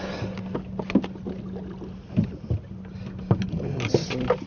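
Sharp knocks and bumps on a fiberglass bass boat's deck as a just-landed bass is handled, over a steady low hum, with a short hiss about four seconds in.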